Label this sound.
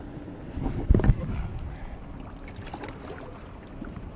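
river water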